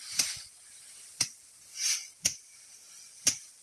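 Paddy rice being threshed by hand: a stick beats the cut rice straw in steady sharp whacks about once a second, four in all, with a short rustling swish between strikes.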